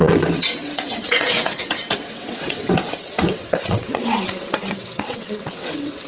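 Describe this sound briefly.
Metal spoon scraping and clinking against an aluminium pot, many quick strikes, as chicken pieces are stirred together with ground melon seed (egusi) and spices, over a steady sizzling hiss from the hot pot.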